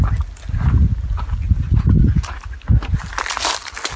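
Footsteps crunching over dry straw and dirt, uneven and irregular, with low thumps from the moving handheld microphone.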